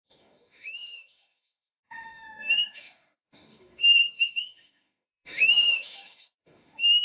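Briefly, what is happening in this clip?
Sooty-headed bulbul (kutilang) singing.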